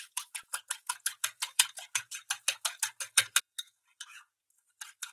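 A metal fork beating raw eggs in a cut-glass bowl, clinking against the glass in a quick, even rhythm of about six strokes a second. The strokes pause for about a second near the end, then start again.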